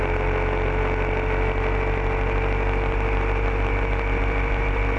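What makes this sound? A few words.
boat motor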